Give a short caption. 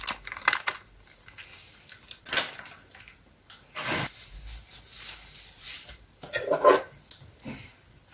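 Sticky slime being squeezed from a plastic piping bag and stirred: irregular wet crackles, pops and clicks that come in clusters with short quiet gaps.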